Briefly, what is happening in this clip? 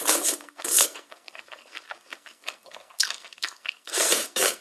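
Close-miked mukbang eating.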